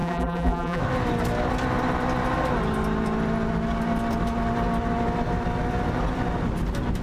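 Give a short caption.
Vauxhall Corsa 1600 rally car's 1.6-litre engine at full effort, heard from inside the cabin, its pitch climbing and dropping with gear changes and lifts of the throttle over the noise of the tyres on gravel.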